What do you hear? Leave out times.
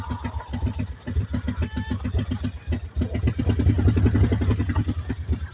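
Small engine of a ride-on vehicle running slowly with an even, pulsing putter.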